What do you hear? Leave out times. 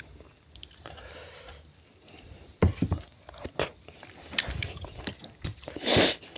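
Chewing and mouth noises of a person eating rice and curry with his fingers: irregular wet clicks, with a few louder moments.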